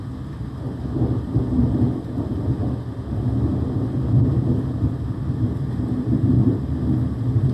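Thunder rumbling in a thunderstorm with rain: a low roll that builds about a second in and rolls on for several seconds before easing near the end.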